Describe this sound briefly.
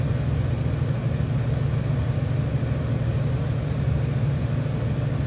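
A steady low mechanical drone with a hiss over it, like machinery or an engine running, unchanging in pitch and level.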